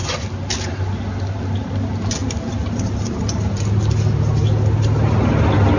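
Scattered light clicks and scrapes of hands handling parts in an engine bay, over a steady low hum.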